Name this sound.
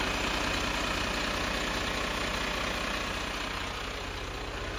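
truck engine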